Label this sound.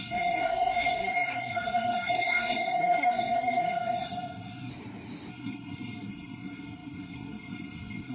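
train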